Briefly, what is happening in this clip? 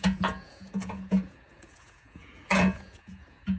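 Wooden blocks knocking and clunking against each other and the steel drum as they are packed into a homemade burn barrel: a series of sharp knocks.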